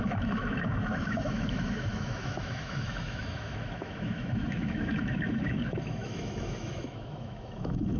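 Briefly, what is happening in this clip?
Scuba breathing heard underwater: the regulator's exhaled bubbles rumbling and gurgling in long stretches.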